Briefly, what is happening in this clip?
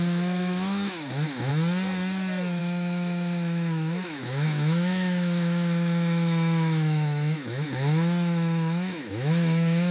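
Two-stroke chainsaw cutting through a log at full throttle.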